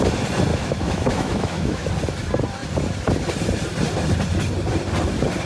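Passenger train running along the line, a steady rumble with the wheels clattering irregularly over the rail joints, heard from inside the carriage by the window.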